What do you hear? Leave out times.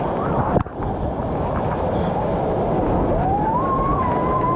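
Steady roar of falling water from a waterfall.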